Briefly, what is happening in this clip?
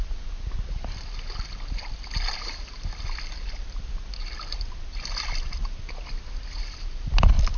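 A booted foot wading and sloshing through a shallow muddy puddle.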